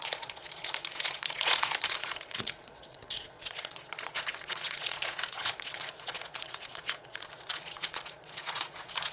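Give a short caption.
Clear plastic packaging bags crinkling and rustling as they are handled and opened, in near-continuous bursts with a couple of brief lulls.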